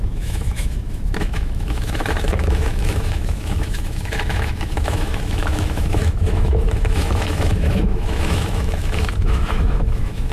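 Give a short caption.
Hands squeezing and crumbling dry gym chalk, powder and broken blocks, making a steady soft crunching and crumbling, with a few louder crunches now and then.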